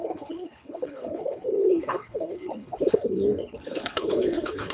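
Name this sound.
pigeon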